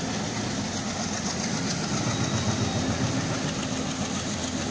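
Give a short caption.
WDM-3D diesel locomotive running past close by.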